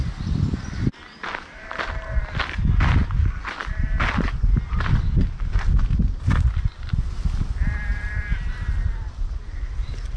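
Footsteps and rustling through grass over a low rumble, with three drawn-out animal calls in the distance, about two, four and eight seconds in, the last the longest.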